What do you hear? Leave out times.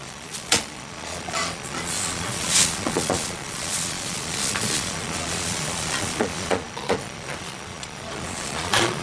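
Chinese cleaver knocking on a thick wooden chopping block as braised goose is sliced, about nine sharp chops at uneven intervals, over a steady low background hum.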